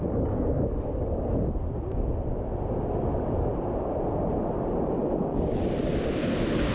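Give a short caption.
Whitewater river rapids rushing around a kayak: a heavy, steady low rumble of moving water.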